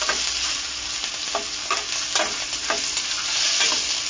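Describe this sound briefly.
Sliced onion and ginger sizzling in hot oil in a stainless steel pan while being sautéed, with a metal spoon clinking and scraping against the pan at irregular intervals as it stirs.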